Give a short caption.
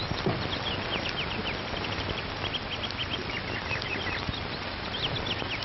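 Birds chirping: many short, scattered chirps over a steady hiss.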